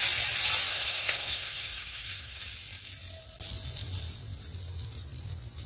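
Hot oil with chilli powder poured from a ladle over chicken kebabs on yogurt, sizzling with scattered crackles: loudest about half a second in, then slowly dying away as the oil cools.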